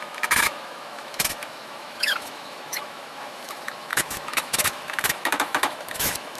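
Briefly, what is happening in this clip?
Irregular sharp clicks, snaps and scrapes of hand work on a screen room's wooden frame, as screen and 1x2 batten strips are pulled away.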